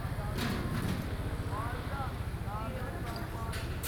Traffic Sound, In front of the temple, On the streets of a small village
Sony PCM D50+ Soundman OKM II